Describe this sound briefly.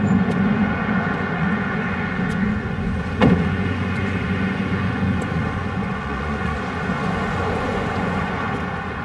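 Street traffic ambience with vehicles, under a steady unchanging drone.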